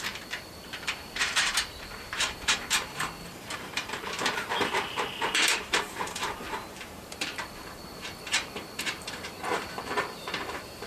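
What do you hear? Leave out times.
Corrugated metal raised-bed panels clanking and rattling as they are handled, fitted and bolted together, with many small metallic clicks and knocks.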